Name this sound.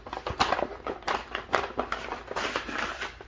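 paper envelope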